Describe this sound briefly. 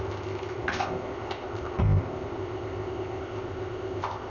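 Scattered light clicks and taps of small objects being handled.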